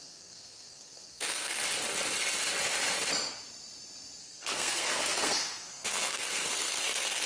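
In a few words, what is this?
arc welder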